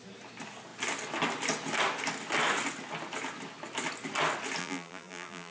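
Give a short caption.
Fisher-Price Jumperoo baby jumper rattling and clicking as the baby shifts and bobs in it, its plastic seat, tray toys and frame knocking together.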